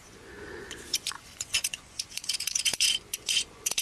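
A small diecast toy tractor turned over in the fingers, its metal body and plastic wheels and parts giving quick, irregular clicks and rattles that come thicker after about two seconds.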